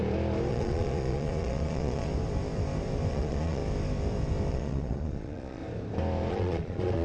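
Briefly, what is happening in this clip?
Crate Late Model dirt race car's V8 engine heard from inside the cockpit, running hard at high revs.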